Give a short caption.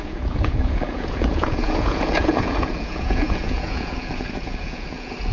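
Mountain bike rolling down a dirt and grass trail, with wind buffeting the microphone and tyres running over the ground. Scattered clicks and rattles come from the bike over the bumps.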